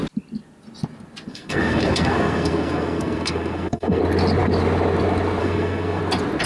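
Mazda 626 engine and road noise heard inside the cabin while driving at about 30 mph. A low engine drone comes in about one and a half seconds in after a moment of silence, grows stronger in the middle and eases off near the end. A single click comes about three and a half seconds in.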